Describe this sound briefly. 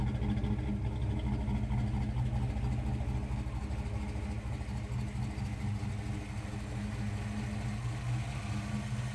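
A 1988 Ford Mustang Fox body's 5.0-litre V8 idling steadily, running again now that its no-start ignition fault is fixed.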